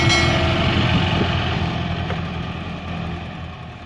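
Mahindra Arjun Ultra-1 555 DI tractor's diesel engine running as it pulls a loaded sugarcane trailer away, the sound fading steadily.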